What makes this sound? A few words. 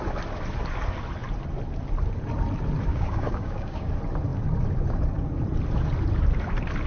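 waves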